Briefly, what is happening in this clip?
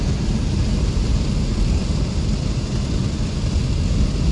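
Roush Jackhammer Mustang's supercharged V8 heard from inside the cabin, accelerating hard with a rising engine note.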